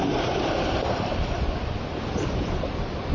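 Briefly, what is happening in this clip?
River water splashing as a dog plunges in and swims.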